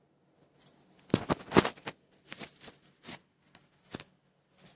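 Irregular rustling and clicking handling noise from the camera being moved, with a dense cluster about one and a half seconds in and a few scattered clicks after, over a faint steady hum.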